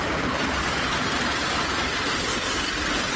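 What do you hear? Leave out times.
Heavily loaded flatbed cargo truck driving past close by: loud, steady engine rumble mixed with road and tyre noise.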